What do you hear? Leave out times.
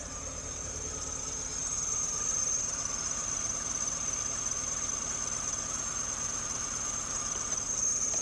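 Fiat Brava's 1.6 petrol four-cylinder engine (182A4000) idling steadily, with a constant high-pitched whine over the engine note.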